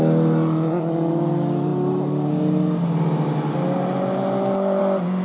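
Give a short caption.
Sport motorcycle engine revving through a series of bends, its pitch repeatedly climbing under acceleration and dropping as the throttle rolls off.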